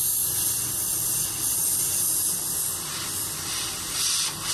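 Airbrush spraying paint, a steady hiss of air with two louder spurts near the end.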